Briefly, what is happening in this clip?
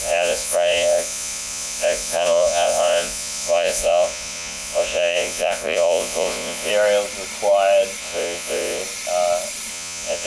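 A person talking steadily throughout, over a faint steady hiss.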